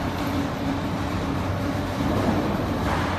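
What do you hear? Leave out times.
Steady mechanical hum of an automatic angle-bar welding machine and its workshop.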